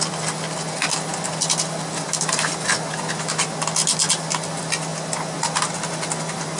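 Irregular clicks and light knocks of a Compaq laptop's plastic case and metal parts being handled and fitted back together, with a faint steady hum underneath.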